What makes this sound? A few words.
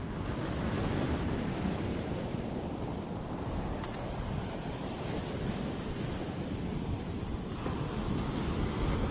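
surf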